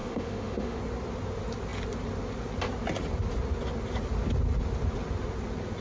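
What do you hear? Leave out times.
Honeybees buzzing steadily in a continuous hum at an opened hive.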